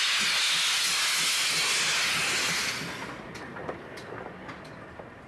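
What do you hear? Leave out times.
GWR 9300-class 2-6-0 Mogul steam locomotive No. 9351 moving off with its cylinder drain cocks open, blowing a loud hiss of steam.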